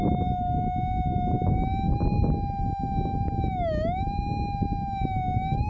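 Minelab Equinox-series metal detector sounding a continuous target tone as the coil passes over buried metal. The tone holds mostly steady, dips in pitch briefly about three and a half seconds in, then rises slightly near the end.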